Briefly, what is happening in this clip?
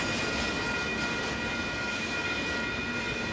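Double-stack intermodal container train's well cars rolling past close by: a steady rumble of steel wheels on rail with a few sharp clanks, over a constant high-pitched ringing tone.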